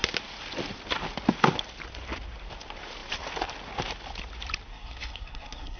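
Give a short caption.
Hands-on work in snowy brush and mud: scattered cracks and snaps of twigs and branches, crunching footsteps, and wooden knocks as a wooden pallet is handled.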